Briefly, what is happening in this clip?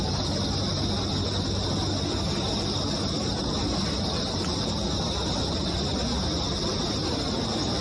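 Late-summer insect chorus: a steady, shrill, unbroken chirring high in pitch, over a low steady rumble.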